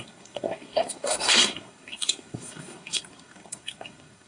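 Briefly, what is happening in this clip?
A person chewing and biting into a juicy grapefruit segment.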